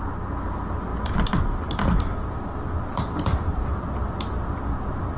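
About six sparse, faint clicks of computer keys being pressed, over a steady low hum.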